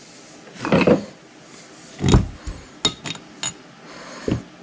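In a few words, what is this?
hammer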